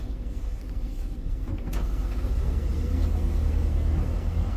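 Motorhome engine idling, a low rumble heard inside the cab that swells for a couple of seconds in the middle, with a single click about two seconds in.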